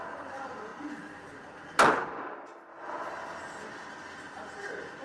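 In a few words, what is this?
pistol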